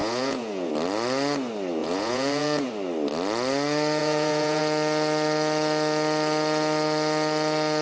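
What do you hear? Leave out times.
DLE 20 single-cylinder two-stroke gas engine with a 16x6 propeller, revved up and down several times.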